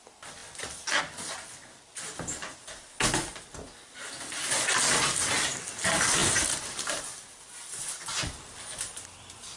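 Wire-mesh crayfish traps being picked up and moved about on a wooden floor: irregular rattles, scrapes and knocks, with a sharp knock about three seconds in.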